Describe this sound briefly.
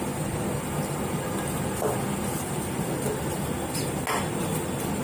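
Three sharp clicks of hands and rings knocking against the bowls while surmai steaks are coated in a semolina-and-flour mix.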